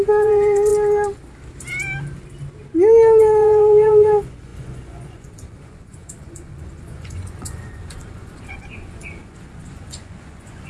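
Domestic cat meowing twice: two long, loud meows held at a steady pitch, each about a second and a half, with a pause of about a second and a half between them.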